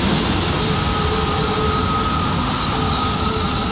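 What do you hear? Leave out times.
Container freight wagons rolling past close by: a steady, heavy rumble of wheels on the rails.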